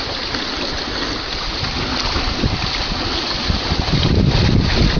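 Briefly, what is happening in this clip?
Water rushing and hissing along the hull and wake of a small Virus Plus sailing trimaran going fast.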